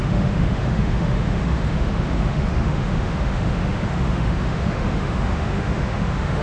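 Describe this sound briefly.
Steady rushing noise of water falling into the National September 11 Memorial's reflecting pools, heavy in the low end.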